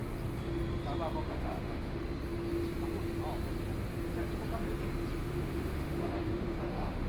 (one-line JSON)
{"title": "下埤公園, Taipei City - Sitting in the park", "date": "2014-04-03 12:43:00", "description": "Near the airport noise, Traffic Sound, Dogs barking", "latitude": "25.07", "longitude": "121.54", "altitude": "12", "timezone": "Asia/Taipei"}